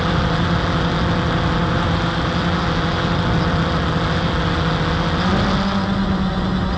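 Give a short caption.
Quadcopter motors and propellers humming steadily in a hover, heard close up from the drone's own camera, with a constant rush of airflow noise.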